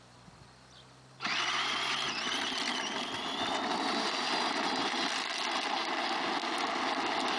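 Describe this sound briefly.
Peg Perego battery-powered ride-on jeep driving along a road, its electric motors and gearboxes whining and its plastic wheels rattling over the rough surface.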